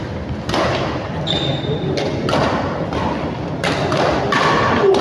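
Badminton rally: rackets striking the shuttlecock with sharp smacks about a second apart, echoing in a large hall.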